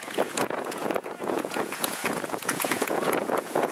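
Wind buffeting the camcorder's microphone, an irregular, gusty crackle.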